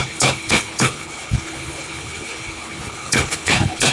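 Hammering on wood, quick sharp strikes about three a second. A run of four is followed by a single duller knock about one and a half seconds in, then a pause, and a new run starts near the end.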